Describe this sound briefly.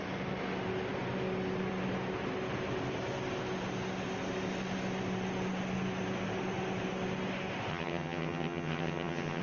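Quail egg processing line machinery running.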